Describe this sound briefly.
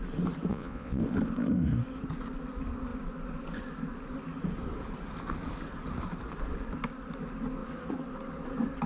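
Honeybees buzzing in a steady hum around the opened hive as the colony is shaken out.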